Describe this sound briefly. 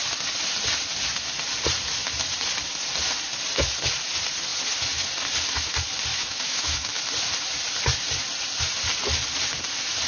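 Egg-coated rice stir-frying in oil in a pan: a steady sizzle, with scattered clicks and scrapes as a slotted spatula tosses the rice against the pan while it fries to golden.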